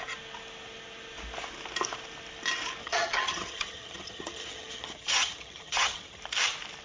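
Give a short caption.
Kitchen knife knocking on a plastic cutting board while chopping vegetables and herbs: scattered light taps.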